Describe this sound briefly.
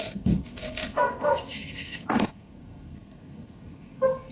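Toasted sesame seeds being crushed in a wooden bowl.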